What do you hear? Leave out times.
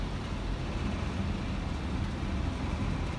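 Bus diesel engine, a Mercedes-Benz OM 366 six-cylinder, running steadily.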